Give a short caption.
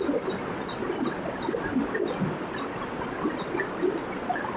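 Mountain stream running over rocks with a steady babble.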